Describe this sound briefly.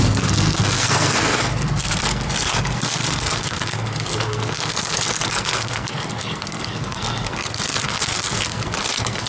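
Clear plastic bags of packaged clothes crinkling and rustling as they are handled, with irregular sharp crackles.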